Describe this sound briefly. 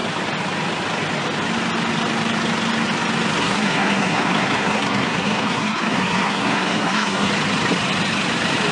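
Diesel engines of parked fire trucks and an ambulance idling, a steady low drone.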